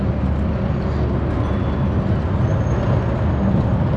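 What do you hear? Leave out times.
City street traffic as a steady rumble of passing vehicles, broken by three short, loud hisses, the last two close together.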